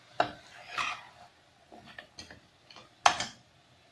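Metal spatula scraping and knocking against an aluminium pressure-cooker pot while stirring meat and masala. There are a few scattered clinks, with the loudest knock a little over three seconds in.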